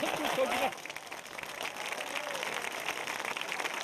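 A crowd of voices talking and calling out over one another, then, from about a second in, a crowd applauding steadily.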